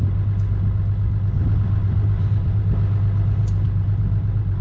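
The boat's outboard motor running steadily, a constant low hum.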